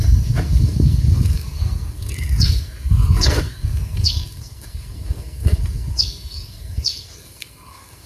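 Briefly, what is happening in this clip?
Outdoor birdsong: many short, high chirps scattered throughout.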